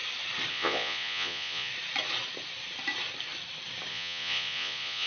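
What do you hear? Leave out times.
Orek tempe, strips of tempeh with chilies and shallots, sizzling as it is stir-fried in a stone-coated wok, with a metal spatula scraping and tapping against the pan.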